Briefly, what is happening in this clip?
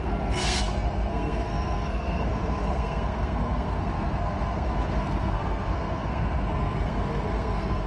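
Freight train rolling past at close range: a steady, loud rumble of wheels on rail with faint high ringing tones from the wheels.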